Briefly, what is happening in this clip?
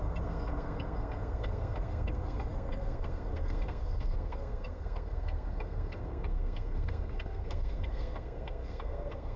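Semi truck's engine running with road noise, heard from inside the cab.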